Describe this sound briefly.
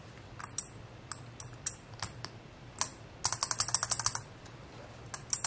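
A single beam-spring key switch in a small custom housing being pressed repeatedly with a fingertip, giving sharp clicks.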